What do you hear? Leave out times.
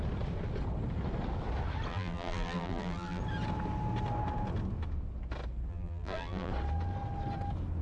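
Snowplow pickup truck's engine running steadily while the plow pushes and scrapes snow.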